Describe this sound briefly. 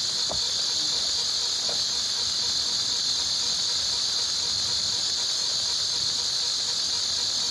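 Steady high-pitched insect chorus, one continuous drone without pauses.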